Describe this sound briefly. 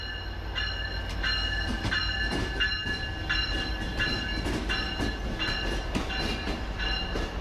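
Amtrak Pacific Surfliner passenger train, led by a diesel locomotive, rolling slowly in along the platform. A heavy low rumble runs throughout.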